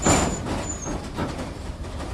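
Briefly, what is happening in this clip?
Off-road vehicle cabin while driving over rough ground: a steady low engine drone with irregular knocks and rattles as the vehicle jolts over bumps.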